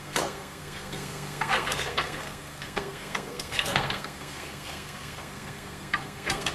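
Small plastic clicks and rustling from ribbon-cable connectors and a port bracket being handled and pushed onto motherboard header pins, coming irregularly in short clusters. A low steady hum sits underneath.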